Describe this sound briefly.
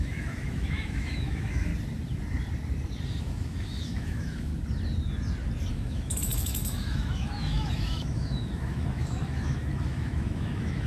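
Woodland birds calling: many short calls keep coming over a steady low rumble.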